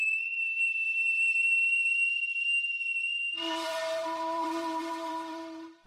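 A shrill whistle tone held for about four seconds, creeping slightly upward in pitch, then a lower horn-like blast, then a sudden deep boom near the end.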